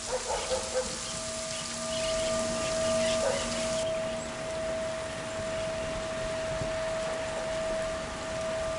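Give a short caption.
Steady rain-like hiss with low rumbles of thunder.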